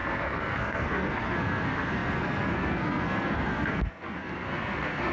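Steady rushing noise from a landslide pouring down a mountainside onto a road, heard from a vehicle. A single thump comes about three and a half seconds in, then the sound briefly drops away and builds back.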